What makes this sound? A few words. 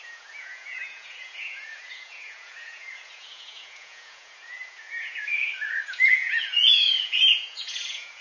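bird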